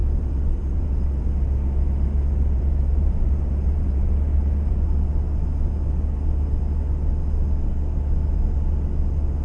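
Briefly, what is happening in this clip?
A car driving along, with a steady low rumble of engine and road noise.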